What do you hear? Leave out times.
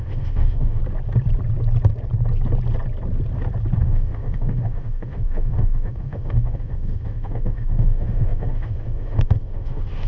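Kayak being paddled.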